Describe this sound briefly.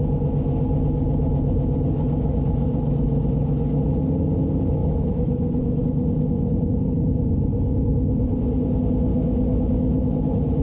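358 small-block V8 of a dirt modified running at low, steady revs as the car rolls at about 30 mph, heard from inside the cockpit. The pitch holds nearly level throughout, with no hard acceleration.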